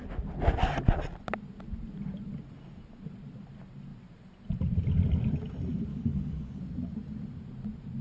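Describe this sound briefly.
Scuba divers' exhaled regulator bubbles heard underwater.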